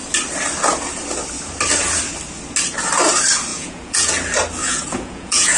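A metal ladle stirring chickpea curry in a metal kadai, scraping and clinking against the pan several times over a light sizzle.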